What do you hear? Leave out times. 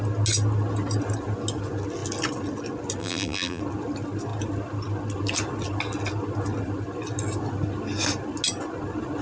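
Metal spoon and fork scraping and clicking in a plastic bowl of rice, as irregular small clicks with a few louder clinks, over a faint low steady hum.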